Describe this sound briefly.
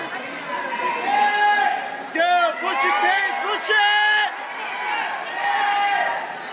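Swim-meet spectators shouting and cheering during a backstroke race: many overlapping voices over a steady crowd din.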